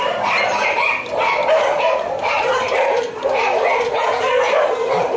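A large group of shelter dogs barking together without pause, many barks overlapping into one continuous noisy chorus. They are raising the alarm at a stranger.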